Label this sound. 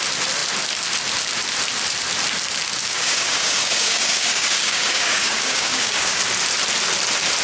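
rain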